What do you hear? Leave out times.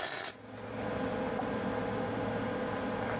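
Wire-feed (MIG) welder arc crackling in three bursts while welding the bent runner pipes of a homemade intake manifold in place.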